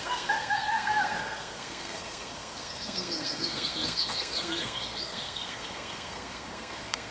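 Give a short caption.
Dog whining: high whines that fall in pitch.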